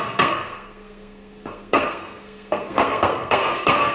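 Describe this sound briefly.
Mallet striking a chisel into a plaster waste mold, chipping it away from the cast beneath.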